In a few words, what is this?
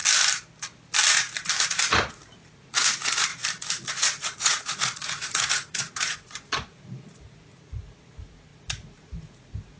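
speedcube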